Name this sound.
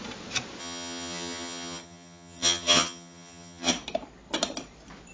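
coffee dripper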